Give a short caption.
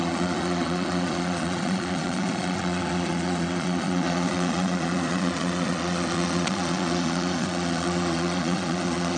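Kubota DC-108X rice combine harvester running steadily while cutting: the constant drone of its diesel engine and working machinery, with no let-up.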